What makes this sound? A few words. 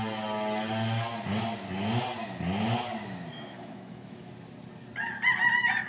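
rooster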